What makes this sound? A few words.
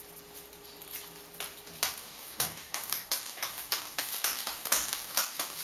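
dog footsteps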